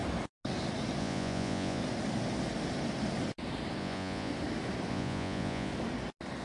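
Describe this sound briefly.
Mountain stream rushing hard over boulders and small cascades. It runs faster than usual, perhaps still swollen from heavy rain three days before.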